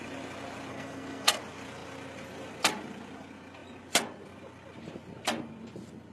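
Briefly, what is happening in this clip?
Tractor engine running steadily behind a mechanical seedling transplanter.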